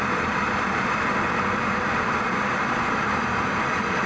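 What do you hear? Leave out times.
Fighter jet's engines at takeoff power heard from inside the cockpit during a carrier catapult launch: a loud, steady rushing noise.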